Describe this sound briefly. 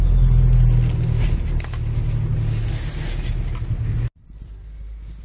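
A motor vehicle's engine running close by.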